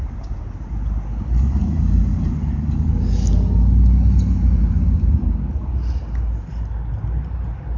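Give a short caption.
Pickup truck with a front snowplow blade running and pushing snow, with a steady low rumble throughout.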